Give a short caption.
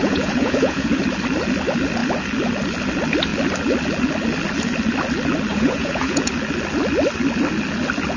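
Stream of water pouring from a small spout into a little concrete tank, splashing and gurgling steadily as the tank fills, over the steady high whine of the small DC motor driving the homemade pump.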